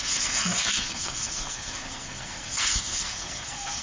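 A whiteboard eraser scrubbing across a whiteboard, wiping off a marker drawing in quick back-and-forth strokes. The strokes are fast and dense in the first second, then lighter, with one sharper stroke a little under three seconds in.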